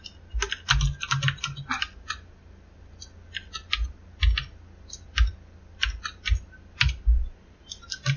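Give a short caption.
Typing on a computer keyboard: irregular key clicks in short runs.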